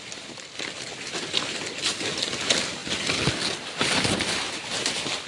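Footsteps and rustling through dry leaves and brush, with scattered crackles of leaves and twigs as someone pushes through the undergrowth.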